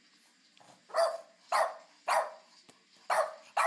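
A Boston Terrier barking: five short barks starting about a second in, three in quick succession, a pause, then two more. It is demand barking for its dinner.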